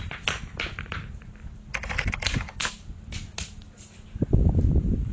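A quick, irregular series of sharp clicks and cracks. A low rumble comes in about four seconds in.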